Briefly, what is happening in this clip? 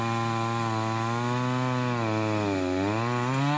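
Kioritz Echo CS-315 chainsaw, a 30.1 cc two-stroke from about 1980, running at high revs while cutting through a log. Its pitch sags and recovers again and again as the chain bites into the wood.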